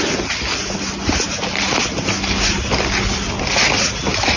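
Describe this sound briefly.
Footsteps on a woodland trail thick with dry fallen leaves, at a steady walking pace, each step a short rustle.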